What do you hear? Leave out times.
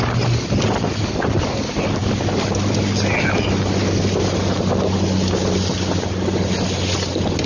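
Yamaha outboard motor on a small Boston Whaler running steadily under way at sea, with wind and water rushing past the hull.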